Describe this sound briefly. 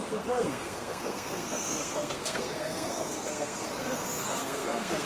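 High whine of several 1/10-scale electric RC touring cars' 17.5-turn brushless motors, rising in pitch as the cars accelerate along the track, over background voices.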